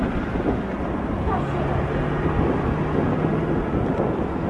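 Steady street ambience: a rumble of traffic and general town noise, with faint voices mixed in.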